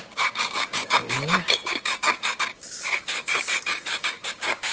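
A tall pepper mill being twisted by hand, grinding peppercorns into a pot. It makes a quick run of rasping crunches, about five a second, with a short pause near the middle.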